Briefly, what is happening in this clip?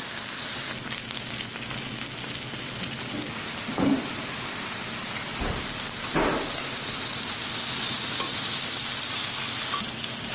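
Thick pieces of black pork sizzling steadily on a slotted grill plate, the hiss of frying fat.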